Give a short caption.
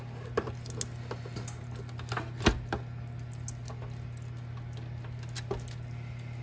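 Kitchen shears cutting through a raw chicken's backbone and rib bones: irregular sharp crunching snips, coming in clusters with long pauses between. A steady low hum runs underneath.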